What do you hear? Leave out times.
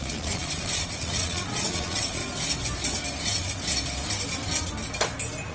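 Green coffee beans clattering against a stainless-steel roasting drum in a rapid stream of small clicks.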